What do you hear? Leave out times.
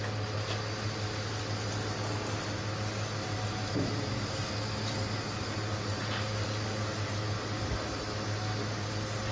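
Water spraying and splashing from a hand-held bathing sprayer in a stainless steel dog-grooming tub, over a steady low hum, with a couple of light knocks.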